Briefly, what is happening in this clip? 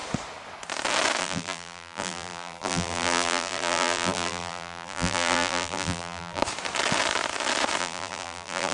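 Shogun small multishot firework cakes firing.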